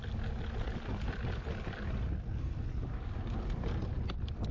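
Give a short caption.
Mountain bike descending a dirt singletrack: wind buffeting the camera microphone and the tyres running over dirt, with frequent clicks and rattles from the bike over bumps.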